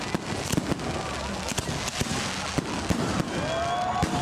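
Fireworks going off in dense succession, with many sharp bangs and crackles from aerial shells and rockets. A whistling tone sounds near the end.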